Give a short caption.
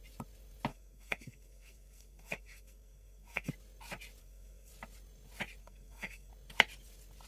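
Knife chopping on a cutting board: irregular sharp knocks, some in quick runs.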